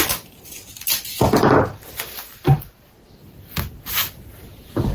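Cotton quilt fabric rustling and brushing under hands as a strip is laid and smoothed across it, in several short bursts.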